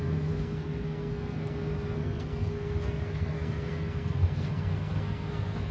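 Steady low mechanical rumble with a constant hum running through it, unchanging throughout.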